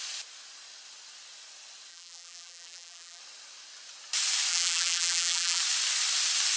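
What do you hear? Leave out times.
Sliced vegetables sizzling in hot oil on a VOBON electric grill pan, a steady frying hiss.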